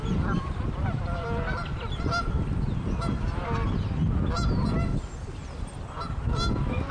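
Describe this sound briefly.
A flock of Canada geese honking repeatedly, many short calls overlapping, over a low gusty rumble on the microphone.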